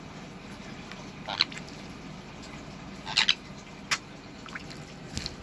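Sun conure bathing in a plastic tub of water, with a few short, sharp sounds about one and a half seconds in, a double one about three seconds in, and another just after, over a low steady hum.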